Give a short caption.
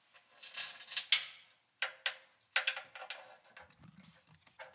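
Small metal mounting hardware clinking and rattling as it is handled, and a steel feed wire scraping through a truck's frame rail: a string of irregular clicks and jangles with short gaps between them.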